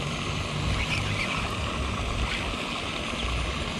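Wind rumbling on the microphone as an irregular low buffeting, with a few faint short high chirps now and then.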